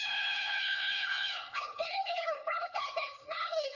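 A woman's high-pitched wail held for about a second and a half, then a run of shorter whining cries that dip and rise in pitch and end on a falling note: a put-on, child-like crying tantrum.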